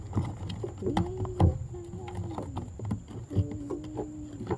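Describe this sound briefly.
Plastic spoons stirring slime in bowls, a string of irregular clicks and knocks against the bowls. A quiet voice is heard between the clicks.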